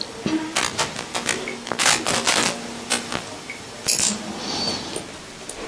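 A string of sharp small clicks and light metal knocks from hands handling the pump's shaft, oil seal ring and a screwdriver, most of them between about a half and three and a half seconds in, with one more a little later.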